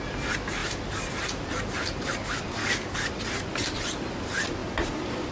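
Paintbrush dragging acrylic paint down a canvas in a run of quick, irregular strokes, about three a second, with a sharper tap near the end.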